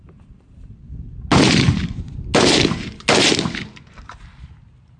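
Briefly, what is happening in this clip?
AR-15 rifle firing single semi-automatic shots.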